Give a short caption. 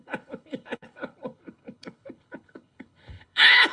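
A woman laughing.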